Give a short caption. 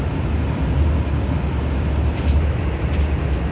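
Cabin noise of an Embraer E190-E2 airliner in flight: a steady, loud rumble of the engines and airflow.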